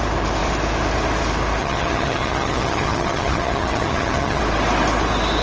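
Steady rumble of heavy diesel engines running, typical of fire appliances idling at a fire scene.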